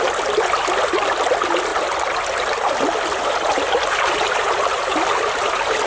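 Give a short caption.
Shallow river running steadily, with water splashing and lapping around hands and a clay pot held in the current.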